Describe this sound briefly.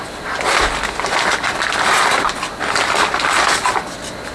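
Stiff brown wrapping paper crinkling and rustling in bursts as a new ring gear is unwrapped by hand.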